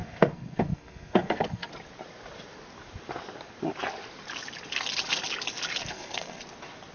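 A few knocks and bumps of handling, then about four and a half seconds in water is poured out of a container and splashes onto the ground for a couple of seconds: the water being drained off washed chicken wings.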